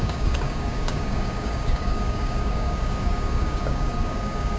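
A steady machine hum with a constant high whine, and a few faint metallic ticks from a hex key working the screws on the printer's bed frame.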